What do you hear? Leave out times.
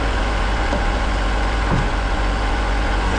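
Engine of a construction lift running steadily at low speed, its note shifting slightly a few times.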